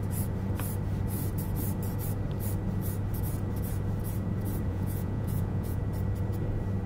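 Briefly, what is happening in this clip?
A pen hatching on pattern paper.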